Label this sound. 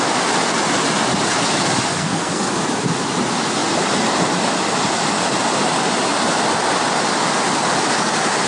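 surf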